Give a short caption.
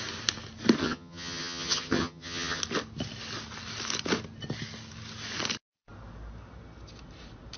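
Slime being squeezed, pressed and stretched, giving sticky crackling, tearing and popping sounds.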